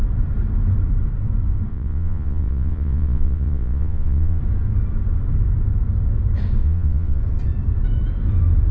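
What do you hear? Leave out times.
Škoda 39T low-floor tram running along the track, heard from inside the vehicle: a steady rumble of wheels on rails under a steady whine from the drive.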